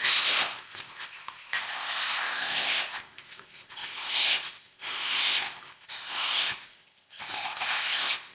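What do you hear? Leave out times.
A Konosuke Sumiiro petty knife's SLD steel edge slicing through a hanging sheet of newsprint flyer, in about ten separate cutting strokes as a paper test of its sharpness.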